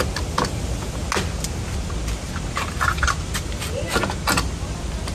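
Plastic covers and access doors on Yakima Baseline roof-rack towers snapping shut: two sharp clicks, about one and a half seconds in and near the end, among lighter taps and handling rustles.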